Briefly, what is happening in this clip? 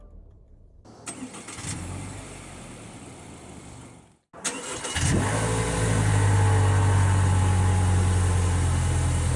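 Subaru Forester's flat-four engine starting up.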